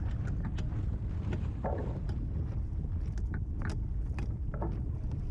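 Wind buffeting the microphone in a heavy, steady low rumble while a Sprint 15 catamaran sails, with frequent short, sharp splashes of water against the hulls.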